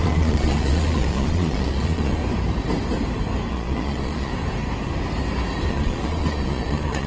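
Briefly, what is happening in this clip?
Freight train of open-top hopper cars rolling past close by: a steady loud rumble and clatter of steel wheels on the rails.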